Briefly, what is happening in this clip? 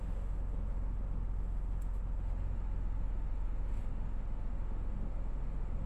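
Truck engine idling, heard from inside the cab: a steady low rumble with a faint steady hum.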